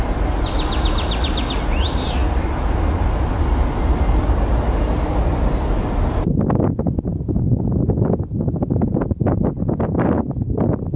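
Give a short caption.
Outdoor ambience with small birds chirping over a steady hiss.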